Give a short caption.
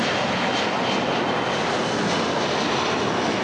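Boeing 737-400's CFM56 turbofan engines at takeoff thrust during the takeoff roll: a steady jet roar that grows louder as the airliner accelerates down the runway, with a faint high whine above it.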